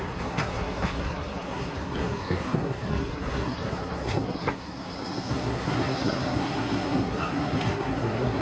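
Bombardier Flexity 2 tram running on street rails as it approaches and passes close by. A steady high whine joins in about halfway through.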